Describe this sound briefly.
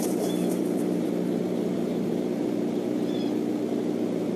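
Steady low hum made of several tones.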